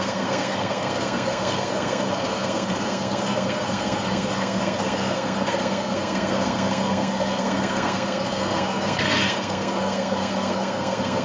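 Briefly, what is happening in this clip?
Rotational moulding machine for plastic wheelbarrow trays running with a steady mechanical hum, heating the mould.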